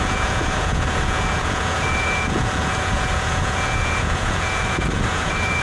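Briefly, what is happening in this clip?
Diesel engine of a crawler-mounted soil-nail drilling rig running steadily.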